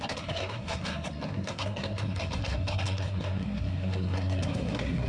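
Rapid, irregular metallic clicking and clinking from hand tools and parts as a car's steering rack is worked on, over a steady low mechanical hum.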